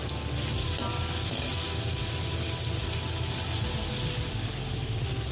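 Crushed garlic sizzling in hot oil in a metal wok as it is stirred with a metal spoon. The spoon clicks against the pan a few times in the first couple of seconds.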